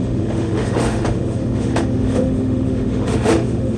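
Black disposable gloves being peeled off the hands: a few short, light snaps and rustles over a steady low hum.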